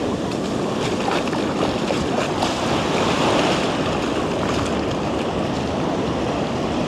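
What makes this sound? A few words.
ocean waves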